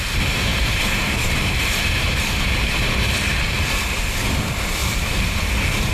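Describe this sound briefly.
Wind buffeting the microphone in a heavy, uneven low rumble that dips and swells, over a steady hiss of water.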